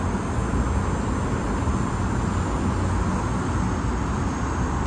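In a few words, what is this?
traffic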